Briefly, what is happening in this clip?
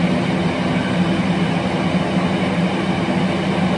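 Steady low hum of room background noise, a constant drone with no breaks or changes.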